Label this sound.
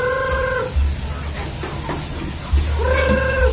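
chicken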